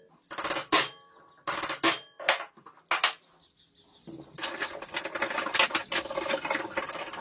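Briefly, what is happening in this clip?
Metal gun parts clicking and knocking as they are fitted together on a wooden workbench.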